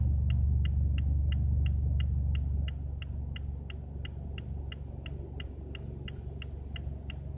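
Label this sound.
car indicator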